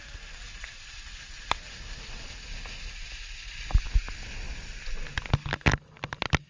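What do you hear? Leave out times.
Falling water from a waterfall hissing steadily.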